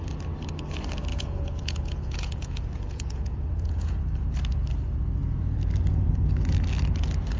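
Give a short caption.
Clicks and knocks from a snack vending machine dispensing.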